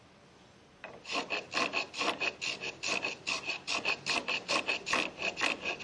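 Japanese wooden hand plane (kanna, 42 mm blade) shaving a wooden board in quick short strokes, about four a second. The strokes begin about half a second in, after a brief pause.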